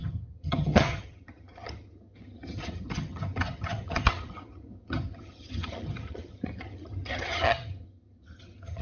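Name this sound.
power drill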